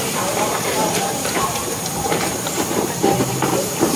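Distant people's voices, with scattered light clicks and a few short, high chirps.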